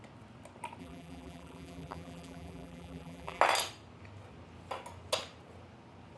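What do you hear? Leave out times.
A metal spoon clinking and scraping on a wooden floor as a dog licks it and pushes it about with its muzzle and paws. The clinks come irregularly.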